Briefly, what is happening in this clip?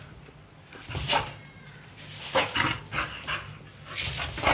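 Pit bull barking in play at a broomstick.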